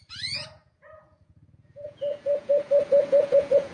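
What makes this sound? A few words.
dove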